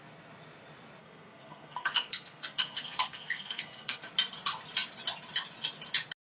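Metal spoon stirring sugar into liquid in a small glass measuring cup, clinking against the glass about five times a second. The clinks start about two seconds in and cut off abruptly near the end.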